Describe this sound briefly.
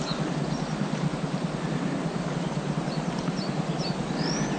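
Hooked tench splashing at the lake surface as it is played in on rod and line.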